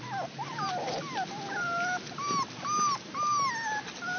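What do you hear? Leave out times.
Brittany puppies whimpering and whining: a string of short, high squeaks that rise and fall in pitch, sometimes overlapping, with a few light clicks among them.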